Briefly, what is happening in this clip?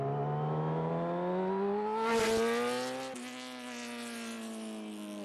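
Sport motorcycle engine pulling away.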